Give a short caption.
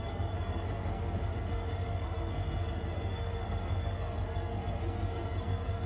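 A pair of coupled diesel locomotives idling at a standstill: a steady, unchanging engine drone over a low rumble, with a few constant whining tones on top.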